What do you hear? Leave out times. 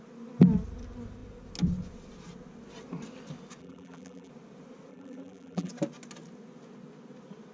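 Carniolan honeybees buzzing steadily around an open hive, with several sharp wooden knocks as frames and a dummy board are shifted in the hive body.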